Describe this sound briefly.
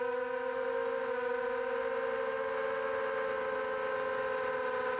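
Multirotor drone's motors and propellers whining steadily in flight, the pitch dipping and rising a little as the throttle changes.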